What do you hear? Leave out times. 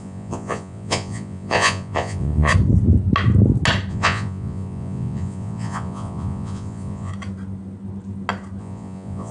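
Scattered clinks, knocks and scrapes of a spoon and a porcelain plate against a glass bowl as grated vegetables are pushed off the plate, over a steady low hum.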